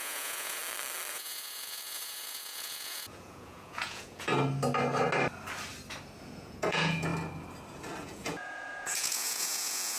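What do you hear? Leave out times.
MIG welding on square steel tubing: several stretches of steady crackling arc hiss. Between them come runs of short, sharp bursts and knocks.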